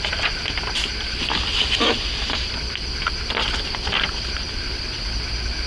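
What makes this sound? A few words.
paper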